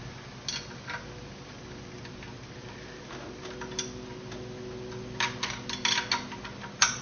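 Scattered sharp metal clicks and taps of hand tools on a valve rocker adjuster while the lash is set and the adjuster tightened, with a quick run of clicks near the middle and the loudest click about seven seconds in. A steady low hum runs underneath.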